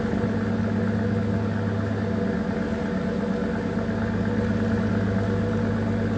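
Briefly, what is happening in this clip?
Small bunker tanker's diesel engine running steadily underway: an even, low drone that does not change.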